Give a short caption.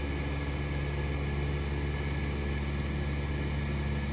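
Cessna 172's piston engine and propeller droning steadily, heard from inside the cockpit, with an even hiss over it.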